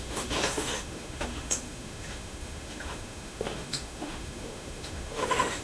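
Close-miked eating sounds: a scatter of short wet mouth clicks and smacks as two people chew roast chicken legs and buckwheat dhido.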